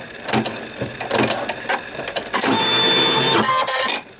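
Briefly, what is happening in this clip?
Brother NV2600 computerized embroidery machine stitching rapidly and steadily.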